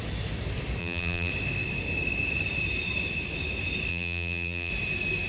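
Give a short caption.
Freight train of covered hoppers and tank cars rolling past with a steady low rumble of wheels on rail.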